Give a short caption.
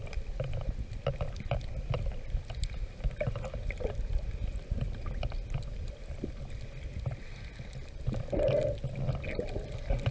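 Underwater sound picked up by a submerged camera: a steady low, muffled rumble of moving water with scattered clicks and knocks and a few gurgles.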